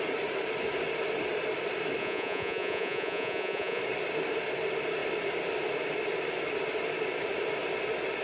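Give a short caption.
Pet grooming dryer on a stand arm running steadily, blowing air over a long-haired miniature dachshund's coat: an even rush of air with a low hum and a faint high whine.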